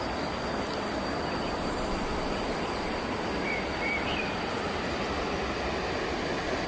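Steady rushing outdoor ambience with a thin, constant high tone running under it and a few brief bird chirps, two near the middle and one at the end.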